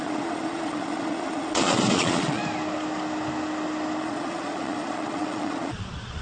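A steady hum, then about two seconds in a single loud bang as power-line equipment on a utility pole short-circuits and blows, trailing off over about half a second. Near the end the sound changes to a low rushing noise.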